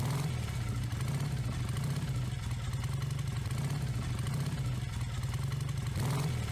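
Suzuki motorcycle engine running steadily at low road speed, an even low throb with wind and road noise over it.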